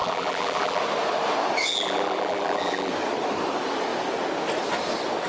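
ED4M electric multiple unit running close past along the platform, a steady loud rush of wheels on rails. Brief high-pitched squeals come about one and a half seconds in and again about a second later.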